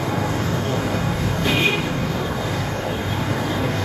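Corded electric walk-behind floor scrubber running steadily, its brush scrubbing wet tile with plain water, giving a constant low machine hum. A brief high squeak sounds about one and a half seconds in.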